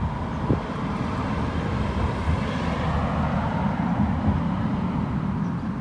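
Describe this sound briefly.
Outdoor background noise.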